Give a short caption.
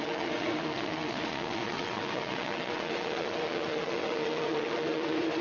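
Hummer H3 SUV crawling up a rough dirt trail at low speed, its engine running with a steady drone.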